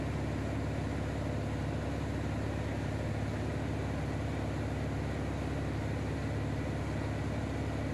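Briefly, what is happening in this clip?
Van's RV-7A light aircraft's piston engine and propeller running steadily in flight: an even, unchanging drone with no rise or fall in pitch.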